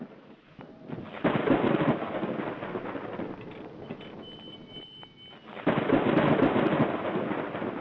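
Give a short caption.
Thunder.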